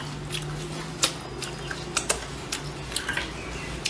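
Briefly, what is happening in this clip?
Close-up eating sounds: wet chewing and lip smacks on braised pig's trotter, broken by a string of sharp clicks and taps.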